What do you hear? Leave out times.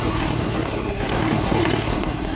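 Coleman CT200U-EX minibike's single-cylinder four-stroke engine running under load while ridden over dirt, its note rising and falling with the throttle and easing off briefly a few times.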